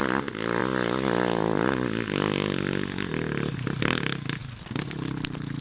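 Off-road motorcycle engine revving hard on a dirt hill climb, its note wavering up and down with the throttle, then running fainter and steadier in the second half as the bike pulls away.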